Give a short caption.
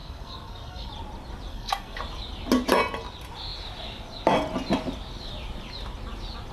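Repeated high chirps of small birds in the background. A plastic bottle and glass pitcher are handled.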